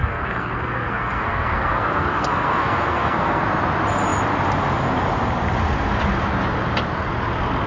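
Jet engine noise of an Airbus A350-900 just after touchdown, its Rolls-Royce Trent XWB engines making a steady rushing noise that swells a little over the first few seconds and holds as the airliner rolls out down the runway.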